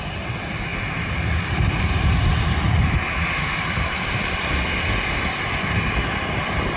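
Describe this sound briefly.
Jet airliner's turbofan engines at taxi power, a steady rumble with a high whine.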